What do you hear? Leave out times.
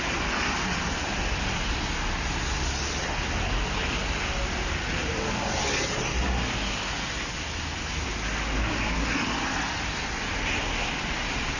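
Cars passing on a rain-soaked city street: tyres hissing on the wet road over a low engine rumble, with steady heavy rain.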